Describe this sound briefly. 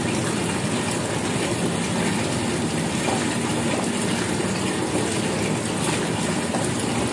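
Steady rushing noise like running water, even throughout.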